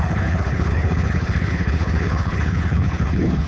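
Motorcycle engine idling steadily with an even, fast pulse. A short rising tone sounds briefly near the end.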